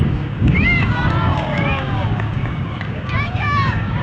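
Shouted calls from players on a soccer pitch, high voices in short bursts heard from a distance, over a steady low rumble.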